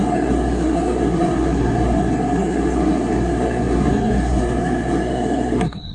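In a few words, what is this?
espresso machine pump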